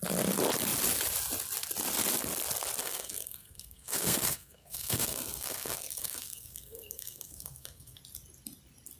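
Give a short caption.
Close rustling and crunching right at the phone's microphone, of the kind made by dry grass or handling.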